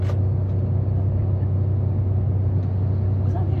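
Steady low drone of a coach bus's engine and tyre noise on a wet road, heard from inside the passenger cabin while it drives.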